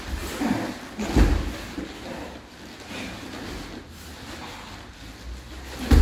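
Two grapplers in gis scuffling on foam mats: rustling cloth and shifting bodies with dull thumps, the loudest about a second in and again near the end.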